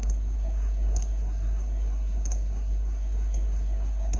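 Computer mouse clicking about five times at irregular intervals, over a steady low electrical hum.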